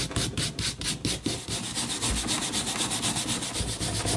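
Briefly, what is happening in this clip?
A hand wire brush scrubs rust off a steel hammer head in fast back-and-forth strokes.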